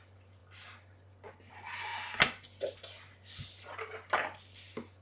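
Cardstock photo frame being handled on a craft table: paper rustling and sliding in short bursts, with a sharp click a little before the midpoint and a low knock soon after. Near the end, a bone folder rubs along a folded edge of the paper.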